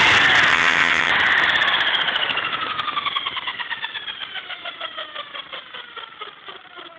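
Shark450 radio-controlled model helicopter's motor and rotor spinning down: a whine that falls steadily in pitch while the blade beats slow and fade away.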